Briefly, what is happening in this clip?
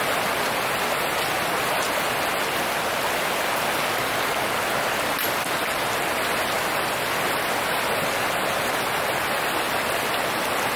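A fast river rushing over gravel makes a steady noise.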